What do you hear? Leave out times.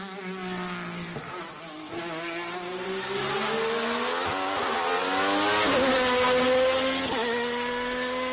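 A Lancia Delta S4 rally car's engine fades as it pulls away.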